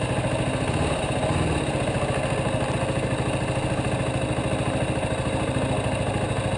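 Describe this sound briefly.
KTM Duke 125's single-cylinder four-stroke engine idling steadily.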